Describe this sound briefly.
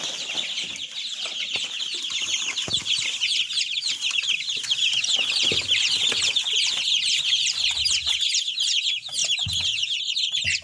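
A crowd of young chicks peeping continuously, many high-pitched cheeps overlapping, with occasional soft knocks and rustles underneath.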